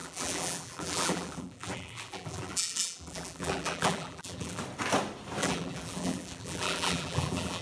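A long cardboard box being cut open and unpacked: irregular scraping, knocks and rustling of cardboard and plastic-wrapped tent poles, with a short break about two and a half seconds in.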